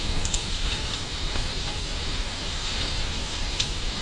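A few faint computer mouse clicks over a steady low hum and hiss.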